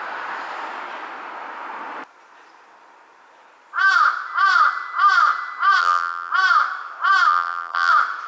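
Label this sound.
crow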